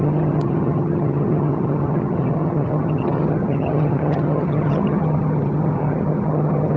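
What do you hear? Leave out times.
Water moving against a kayak hull.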